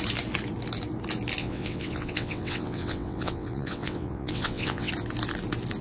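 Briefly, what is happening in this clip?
Thin plastic zip bags of diamond-painting drills crinkling and clicking as a strip of them is handled.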